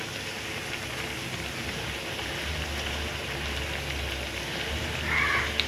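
Hot oil sizzling steadily in a frying pan as breaded, chocolate-filled bread rounds shallow-fry. There is a single sharp click near the end.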